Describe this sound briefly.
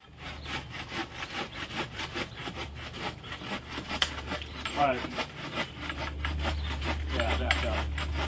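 Hand-powered pole saw cutting into an overhead tree branch, its blade rasping through the wood in quick, even back-and-forth strokes.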